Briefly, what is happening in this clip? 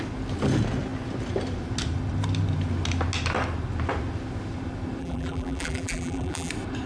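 Scattered light clicks and taps from a laboratory microscope being handled and adjusted, over a low steady hum.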